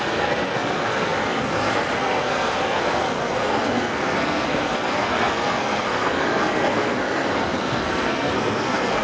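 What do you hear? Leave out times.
A long container freight train passing close by at speed.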